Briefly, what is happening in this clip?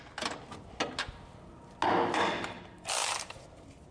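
A socket ratchet clicking in short runs as the nut on a bumper-beam stud is backed off.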